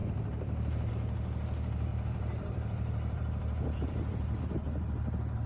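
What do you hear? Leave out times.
Engine of a wooden abra water taxi, a diesel, running steadily under way: a loud, even low drone.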